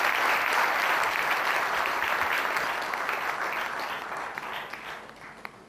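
Audience applauding: dense clapping that dies away gradually over the last couple of seconds, with a single late clap near the end.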